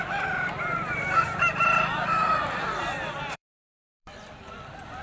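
Roosters crowing: a long drawn-out crow with other fowl calling over it. The sound cuts off suddenly about two-thirds of the way through, and after a short gap fainter fowl calls and voices come back.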